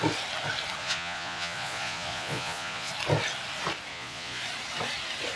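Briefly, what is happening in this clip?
Diced tempeh in sweet soy sauce sizzling as it stir-fries in a nonstick pan.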